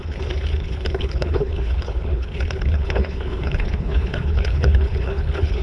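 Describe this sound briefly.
Bicycle rolling down a rough dirt trail: tyre noise over the ground with frequent small clicks and rattles, a steady hum, and a heavy low rumble underneath.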